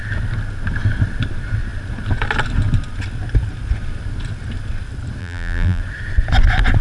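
Low rumble and handling noise from a Surly Pugsley fat bike being walked and lifted over wet shoreline rock, with a short clatter about two and a half seconds in and a louder run of knocks around seven seconds.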